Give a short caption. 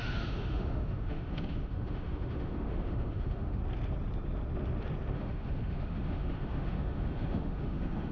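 Steady wind rumble on the microphone with road and engine noise from a moving vehicle.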